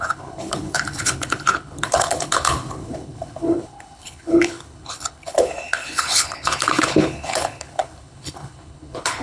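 A metal spoon scraping yogurt out of a thin plastic yogurt pot: faint, irregular scrapes and clicks of spoon on plastic, with crinkling of the pot.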